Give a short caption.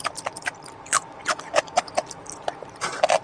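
Close-miked eating by hand: chewing and wet mouth clicks, with fingers scraping khichuri off a steel plate.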